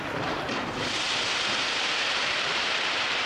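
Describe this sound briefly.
A dense fireworks barrage: continuous crackling from many bursting shells and sparkling effects, merging into a rain-like wash of sound.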